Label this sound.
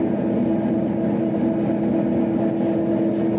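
roll forming machine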